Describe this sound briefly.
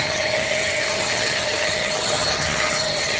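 Nequare A17 cordless stick vacuum running steadily, its floor head working a ribbed carpet door mat, with a constant motor whine over the rush of air.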